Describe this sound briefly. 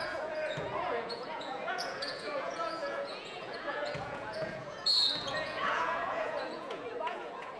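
Basketball game sounds in a large, echoing gym: a steady mix of crowd voices and shouts over the thud of the ball being dribbled on the hardwood court.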